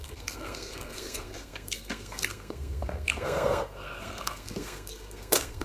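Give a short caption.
Close-miked eating by hand: fingers squishing rice into wet curry, with lip-smacking, wet mouth clicks and chewing.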